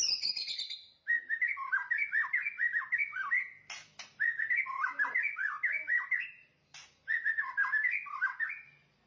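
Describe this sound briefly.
White-rumped shama (murai batu) kretekan lure calls.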